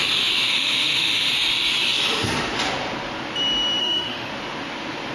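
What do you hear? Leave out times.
Haas Super Mini Mill 2 automatic tool changer running a tool change over the machine's steady hum.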